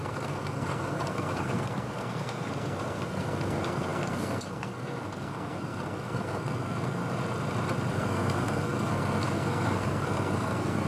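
Milling machine spindle running steadily, spinning an edge finder that is being brought against the side of the workpiece to locate its centre. A steady higher whine joins about four and a half seconds in.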